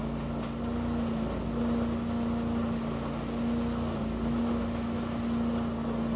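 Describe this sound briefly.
Trailer-mounted leaf vacuum running steadily, its engine and fan drawing leaves up the wide suction hose: a loud, even drone with a steady hum under a rushing noise.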